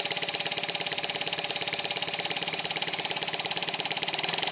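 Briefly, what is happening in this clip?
Small single-cylinder slide-valve model steam engine running slowly with a fast, even beat.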